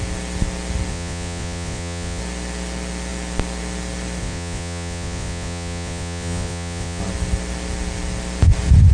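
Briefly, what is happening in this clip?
Steady mains hum on the sound system's microphone line.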